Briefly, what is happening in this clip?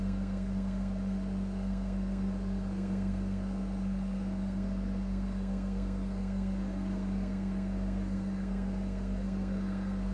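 A steady, unchanging low machine hum, with one strong droning tone.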